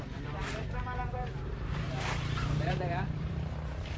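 A motor vehicle engine running steadily with a low hum that grows louder toward the middle, while corrugated galvanized iron roofing sheets are lifted and carried. Voices talk in the background.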